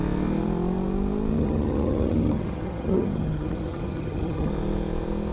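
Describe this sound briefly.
Sport motorcycle engine accelerating, its pitch climbing steadily through the rev range.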